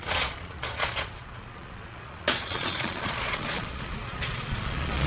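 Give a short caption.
Workshop handling noises as parts are worked on.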